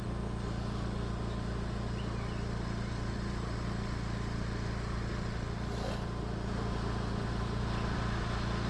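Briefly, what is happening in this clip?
A road vehicle's engine running steadily while cruising, a constant low hum with tyre and road noise, and a few faint high chirps over it.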